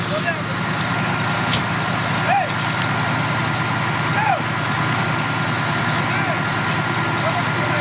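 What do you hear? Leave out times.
Fire engine diesel engines running steadily at the scene, a continuous deep drone.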